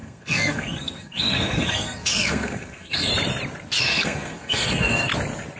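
White-tailed kite nestlings giving high whistled begging cries, about six of them roughly a second apart, each sliding down in pitch, over a faint low rumble.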